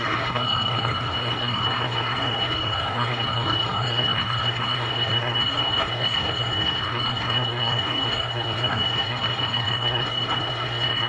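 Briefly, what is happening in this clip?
South Bend lathe running under power feed for thread cutting, its change-gear train with the sliding gear engaged making a steady racket with a high whine over a lower hum. The noise comes from that sliding gear being meshed for this feed and thread-pitch combination.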